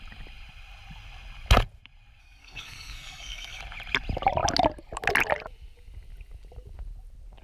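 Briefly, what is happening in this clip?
Underwater sound of a speargun shot at a wahoo: a sharp crack.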